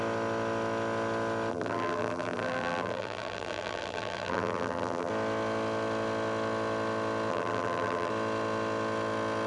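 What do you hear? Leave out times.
Thumper Max Dual MkII portable 12-volt air compressor running steadily under load while inflating a 4x4 tyre from 15 psi. It makes a loud, even motor-and-piston hum.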